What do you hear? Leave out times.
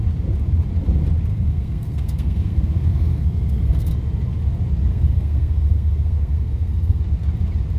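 Airliner cabin noise on a landing approach.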